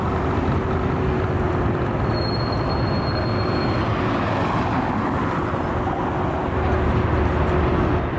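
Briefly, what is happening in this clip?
Steady road traffic noise from cars and buses passing on a city street.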